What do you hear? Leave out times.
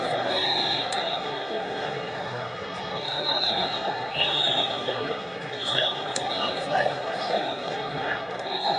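Busy wrestling-arena din: many voices and shouts echoing in a large hall, with frequent short, high referee-whistle blasts from the mats and occasional thumps.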